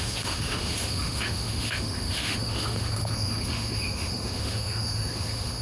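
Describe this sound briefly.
Two golden retriever puppies play-wrestling on grass.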